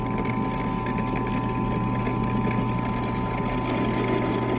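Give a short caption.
Benchtop drill press running steadily, its bit cutting into an epoxy-resin skateboard deck.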